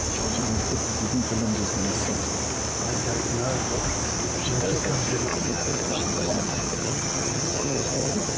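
Steady high-pitched insect trilling, like a cricket chorus, over a faint murmur of distant voices.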